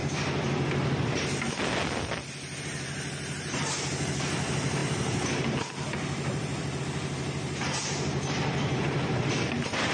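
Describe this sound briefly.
Automatic PET bottle blow moulding machine running.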